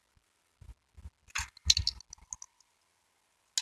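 Small plastic clicks and taps as an N gauge model train car is handled and pried apart by hand: a quick cluster for about two seconds, then a single click near the end.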